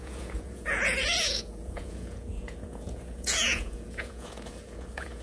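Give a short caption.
Newborn kitten mewing: two high, wavering cries.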